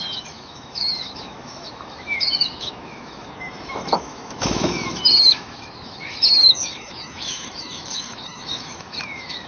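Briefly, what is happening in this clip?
Many small songbirds chirping and twittering, a dense stream of short high-pitched calls.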